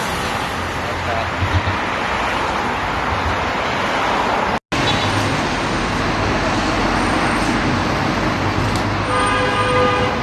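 Steady street traffic noise with a low hum, and a car horn sounding once for under a second near the end.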